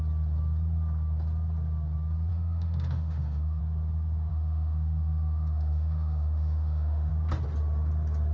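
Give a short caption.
Bobcat 743 skid steer's engine running steadily at working revs.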